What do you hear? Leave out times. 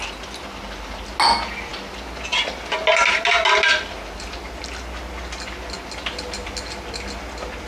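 Steel spoon clinking and scraping against a steel kadhai as thick curry paste is stirred while water is added to it. A few scattered knocks come first.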